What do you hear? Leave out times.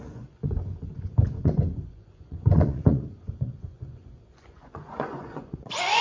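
About a dozen heavy thuds and knocks at uneven intervals.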